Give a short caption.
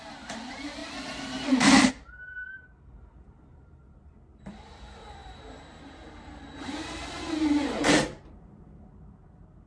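Cordless drill driving screws into wooden steps.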